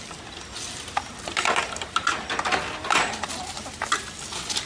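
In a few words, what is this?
chicken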